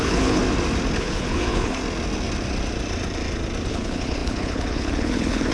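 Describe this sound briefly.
Husqvarna WRE 125 two-stroke single-cylinder enduro engine under way.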